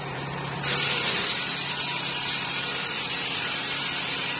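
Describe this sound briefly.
Circular sawmill running steadily while boards are sawn for featheredge siding, with a low hum throughout.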